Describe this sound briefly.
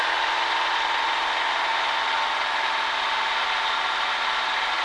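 Cessna 140A's engine running steadily, heard in the cockpit as an even drone with a steady hum near 1 kHz and little deep bass.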